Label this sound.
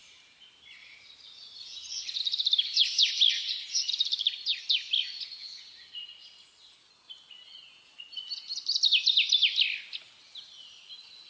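bird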